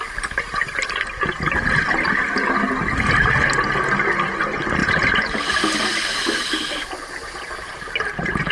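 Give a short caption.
Scuba diver breathing through a regulator underwater.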